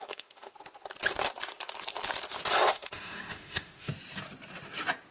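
Scissors snipping and slitting the seal of a cardboard box, with quick clicks over the first couple of seconds. About two seconds in, the cardboard flap and insert scrape and rustle as the box is opened; this is the loudest sound. A few lighter cardboard knocks follow.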